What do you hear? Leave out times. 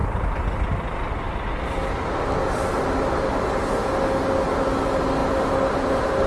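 Marcopolo New G7 coach idling at a bus-station platform: a steady engine hum with faint steady tones over it.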